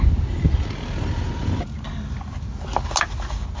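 A low rumble for the first two seconds, then two sharp plastic clicks about three seconds in and just before the end, as a cut-off plastic bottle used as a funnel is handled in an engine's oil filler neck.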